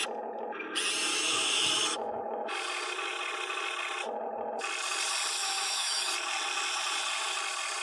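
Huina 580 RC excavator's electric motors and gearboxes whining, the pitch and strength changing every second or two as different functions start and stop while the ripper works the dirt.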